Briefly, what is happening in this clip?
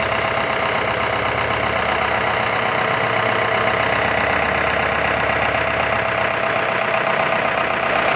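Aircraft tow tractor's engine running steadily while it pulls a business jet on a tow bar, with a steady high whine over the engine's low drone.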